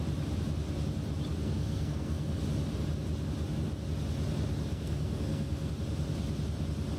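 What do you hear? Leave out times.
A fishing trawler's engine and deck machinery running with a steady low drone.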